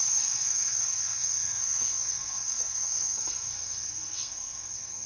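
Steady high-pitched insect chorus that runs without a break and fades slightly over the few seconds.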